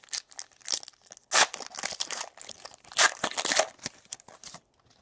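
Foil wrapper of a Panini Elite Extra Edition baseball card pack being torn open and crinkled by hand, a run of crackling rips with the loudest tears about one and a half seconds in and again around three to four seconds, stopping shortly before the end.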